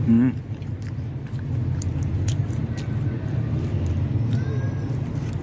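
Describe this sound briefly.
A steady low outdoor rumble.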